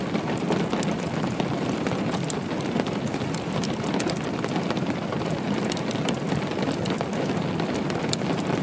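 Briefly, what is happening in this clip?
Steady patter of rain against a window, mixed with the soft crackle of a log fire.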